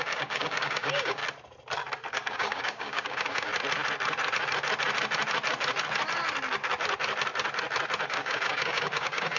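Toy spin art machine's electric motor running with a fast, steady buzz as its plastic bowl spins. The sound drops out for a moment just under one and a half seconds in, then runs on steadily.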